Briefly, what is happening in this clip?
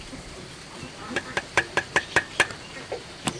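Clinks and scrapes of masonry work, a metal trowel on bricks and cement mortar.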